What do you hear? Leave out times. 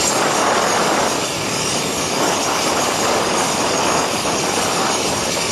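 Steady, loud aircraft-engine noise of a flight line, running without a break.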